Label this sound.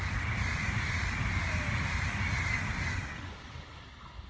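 train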